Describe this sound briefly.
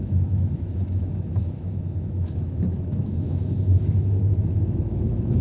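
Car cabin noise from a slowly moving car: a steady low engine and road rumble.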